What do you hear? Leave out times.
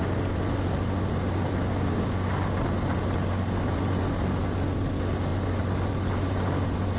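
Motorcycle engine running steadily at cruising speed, a constant low hum under the rush of wind from riding along.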